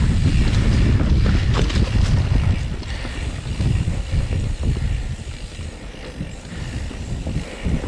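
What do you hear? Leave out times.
Wind buffeting the microphone while riding a mountain bike over a leaf-covered dirt trail, mixed with tyre rumble and a few short knocks from the bike.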